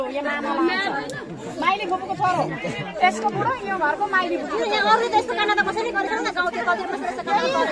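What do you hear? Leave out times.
Several people talking at once, their voices overlapping in continuous chatter.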